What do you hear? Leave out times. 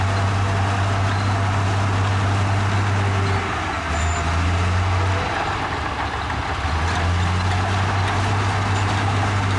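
Komatsu crawler bulldozer's diesel engine running under load as it pushes rock and dirt, its low note dipping and rising several times.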